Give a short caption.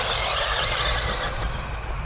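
1/8-scale electric RC buggies running on an astroturf track.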